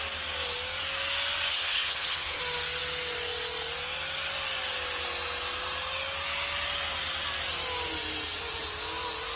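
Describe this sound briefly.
Angle grinder fitted with a Manpa toothed carving cutter, switched on and cutting into wood. The motor's whine sags and recovers again and again as the cutter bites and eases off, over a steady grinding rasp.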